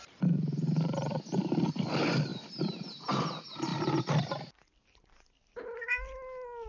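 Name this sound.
dog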